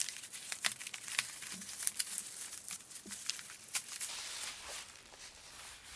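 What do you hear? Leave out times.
Padded kraft-paper mailer being torn open and handled.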